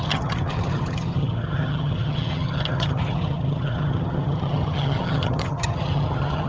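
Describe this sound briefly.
Steady low hum under a hiss of open-air wind and water, with a few short, sharp clicks from the rod and baitcasting reel being handled while a lure is cast and retrieved.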